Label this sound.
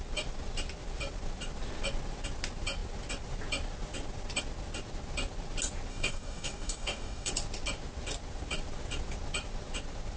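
clock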